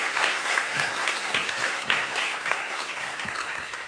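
Audience applauding at the end of a lecture, the clapping dying away near the end.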